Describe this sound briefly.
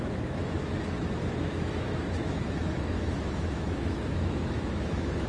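Steady low rumble of heavy engines, unbroken throughout.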